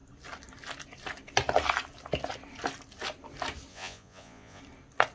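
A metal spoon stirring and mashing grated boiled potato, cheese and raw egg in a bowl, with irregular scrapes and clicks of the spoon against the bowl and one sharp tap near the end.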